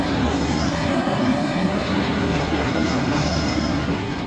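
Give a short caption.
Automated side-loader garbage truck's diesel engine and hydraulics working the lift arm to pick up and dump a cart.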